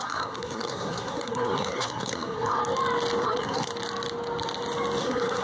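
Foil-lined plastic wrapper of a chocolate wafer roll crinkling and crackling as it is torn open and peeled back by hand.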